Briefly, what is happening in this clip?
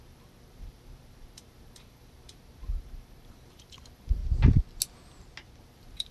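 Small sharp clicks and taps of a precision screwdriver and tiny parts being worked inside an opened Microsoft Band 2.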